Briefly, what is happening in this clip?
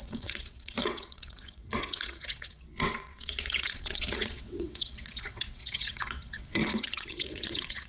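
Chopsticks stirring udon noodles through a thick, creamy sauce on a plate, close to the microphone: sticky, squelching wet sounds in quick irregular bursts.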